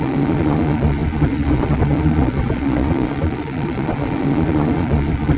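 Twin Suzuki outboard motors running at speed on a boat: a steady engine drone over the rush of the wake and wind.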